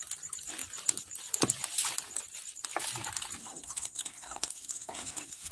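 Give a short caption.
Wet gill net being hauled by hand into a small boat, with an irregular run of splashes, drips and sharp clicks as the net scrapes over the bamboo rail.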